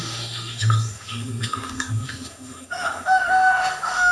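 A rooster crowing: one long call starting about three seconds in and dropping in pitch at the end. Before it, small clicks and smacks from eating with a spoon.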